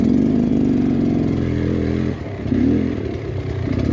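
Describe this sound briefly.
Two-stroke 300 cc engine of a Beta X Trainer 300 dirt bike running on a trail, revving up and down in repeated surges.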